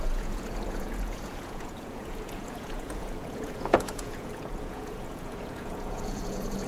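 Water washing along the hull of a J24 sailboat under way, with a low wind rumble on the microphone and a single sharp knock about three and a half seconds in.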